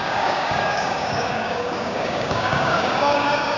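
Basketballs bouncing now and then on hard court flooring in a large hall, over a steady babble of crowd chatter.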